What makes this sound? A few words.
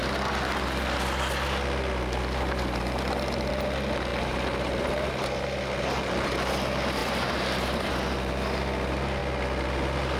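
track loader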